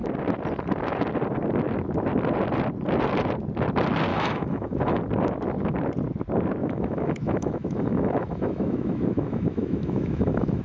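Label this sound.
wind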